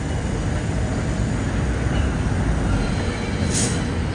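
Steady low rumble of a subway train moving slowly through the rail yard, mixed with the city's background noise, with a short sharp hiss near the end.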